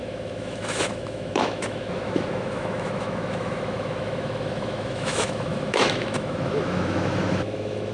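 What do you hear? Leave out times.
Pitched baseballs popping into a catcher's mitt.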